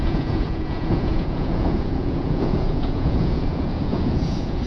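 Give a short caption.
Diesel railcar running along the line, heard from inside the cabin: a steady rumble of engine and wheels on the rails.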